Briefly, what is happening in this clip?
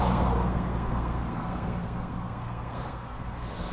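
A steady low hum, like a running engine.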